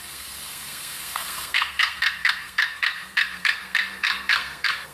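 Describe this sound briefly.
A reconstructed, hypothetical Velociraptor mongoliensis call.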